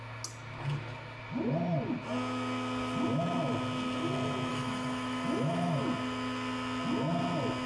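Stepper motors of a Kingroon KP3S Pro S1 3D printer converted to a pick-and-place machine, moving the placement head in a string of short moves. Each move is a whine that rises and falls in pitch, roughly every one and a half seconds. Two short clicks come near the start, and a steady hum joins about two and a half seconds in.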